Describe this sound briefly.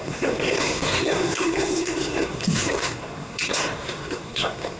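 Close-up eating sounds of a person eating rice and curry with the fingers: chewing and mouth sounds with frequent small clicks of fingers and food against the plate.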